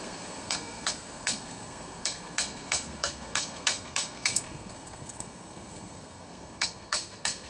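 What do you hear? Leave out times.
Hammer striking a chisel into a log.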